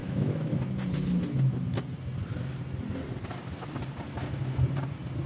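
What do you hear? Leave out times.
Street-side shop ambience: traffic on the road outside and indistinct voices over a steady low hum.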